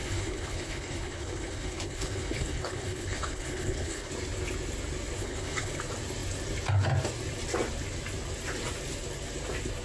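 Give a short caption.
Coconut fish curry bubbling at the boil in a clay pot on a gas flame.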